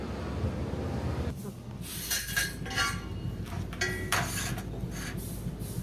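A long steel bar clinking and rattling against a thin galvanized steel sheet as it is lowered and laid along the sheet on concrete, in two clusters of ringing metal clinks about two and a half and four and a half seconds in, over a low steady rumble.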